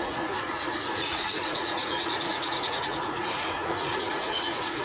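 Felt-tip marker scratching on a sheet of paper in fast back-and-forth strokes, about ten a second, faint, with a short pause a little after three seconds in.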